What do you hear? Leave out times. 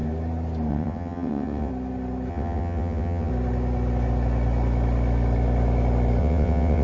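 2021 BMW M440i's 3.0-litre turbocharged inline-six starting.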